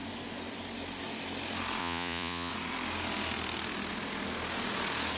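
Engines of small winged dirt-track race cars buzzing as they lap the oval. The sound gets louder about two seconds in as a car passes close by.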